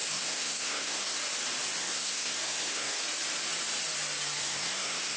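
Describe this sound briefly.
Miele Medicair 1600 (S168) stick vacuum cleaner running steadily with a hissing rush of air as its floor head is pushed over carpet.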